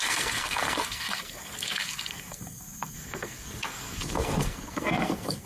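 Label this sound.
fish splashing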